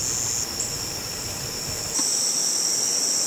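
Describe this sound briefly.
Steady, high-pitched chorus of insects, with a few faint clicks.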